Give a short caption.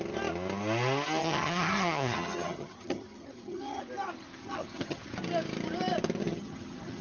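Trials motorcycle engine running in short blips and bursts of throttle as it climbs over rocks.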